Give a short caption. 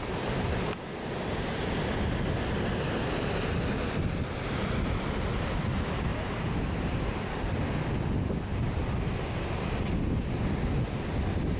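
Ocean surf breaking on the beach, with wind buffeting the microphone in a heavy low rumble.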